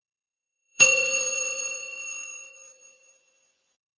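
A single bell-like chime struck once about a second in, its ringing tone fading away over about two seconds.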